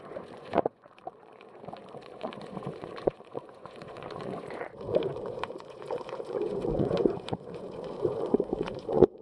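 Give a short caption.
Muffled underwater water noise picked up by a submerged camera, with a scatter of small clicks and crackles throughout.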